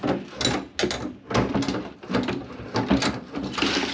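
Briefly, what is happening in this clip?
Water rushing through the plugged kitchen sink's drain plumbing in two long stretches.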